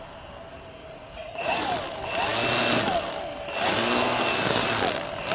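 Milwaukee M18 battery string trimmer spinning up in three bursts from about one and a half seconds in, its line cutting grass, with a high whine and the motor's pitch rising and falling as the trigger is pressed and eased.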